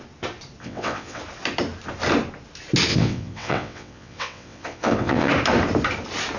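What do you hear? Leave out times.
Several knocks and clicks of a tool being handled.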